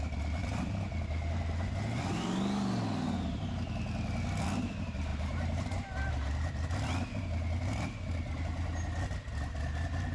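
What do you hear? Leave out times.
Rock bouncer buggy's engine revving hard again and again as it climbs a steep rock face.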